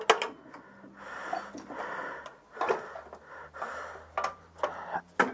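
Gloved hands working among the parts and wiring of a Citroën 2CV's engine bay: a dozen or so irregular sharp clicks and knocks of small parts being handled, with rubbing and rustling in between.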